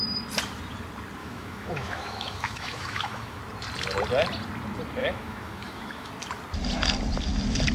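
A hooked fish splashing at the water's surface, faint at first, with scattered light clicks. About six and a half seconds in, the sound turns louder and closer, with splashing and the handling noise of the spinning rod and reel as the fish is reeled in.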